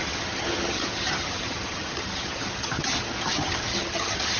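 Light taps and rustles of paper cards and a small cardboard box being handled, with the sharpest tap about three seconds in.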